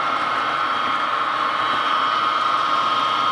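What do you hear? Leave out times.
Model train running on the layout: a steady whine of the model diesel locomotives' motors and gears, with wheel noise on the rails, as the train approaches.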